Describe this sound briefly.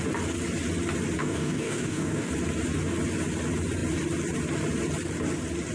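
Chicken strips, tofu and salted mustard greens sizzling as they stir-fry in a non-stick pan, turned by a wooden spatula with light scrapes against the pan.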